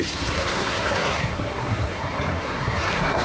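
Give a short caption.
Small sea waves breaking and washing up over a pebble beach.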